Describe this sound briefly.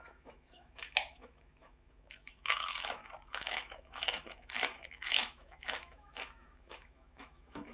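Close-miked chewing and crunching of yam sai tan (spicy pork uterus salad) eaten with fresh raw vegetables and herbs. Irregular wet clicks run throughout.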